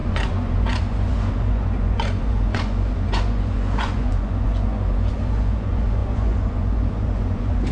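A steady low machine hum throughout, with short sharp clicks and scrapes of a large knife working along a bluefin tuna's rib bones on a wooden board, about two a second for the first half and only a few scattered ones after.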